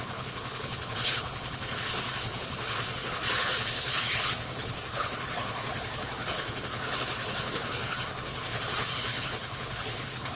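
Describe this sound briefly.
Water from a garden hose spraying against a van's body, an even hiss with occasional splashes and clicks, over a steady low motor hum.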